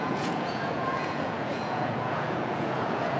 Soundscapes > Urban
A massive crowd of people marching through Portland as part of the No Kings protests across the US in response to the abhorrent policies of the christofascist trump administration.
crowd, people, field-recording, urban, fuck-trump, cheer, city, outside, protest, ambience, loud, abolish-ice, demonstration, noise